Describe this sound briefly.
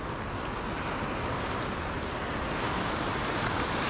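Ocean surf: waves breaking and foamy water washing close around the microphone.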